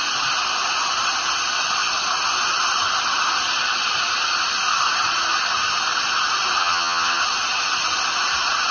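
Dental high-volume suction and a dental drill (handpiece) running together as a steady hiss while the last of a tooth cavity is cleared out.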